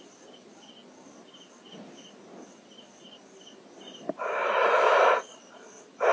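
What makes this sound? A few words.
crickets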